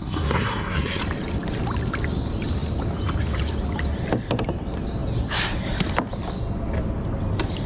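A steady high-pitched insect drone over a low rumble, broken by water splashing at the side of a kayak and a few sharp knocks as a hooked snapper is brought alongside.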